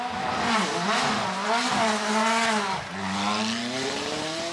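McLaren 650S GT3's 3.8-litre twin-turbo V8 revving hard and accelerating away under full throttle. The engine note climbs and falls back a few times, then rises steadily over the last couple of seconds.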